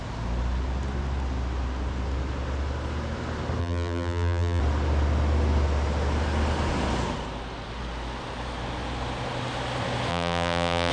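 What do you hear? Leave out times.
Road traffic: a vehicle's engine drones low early on.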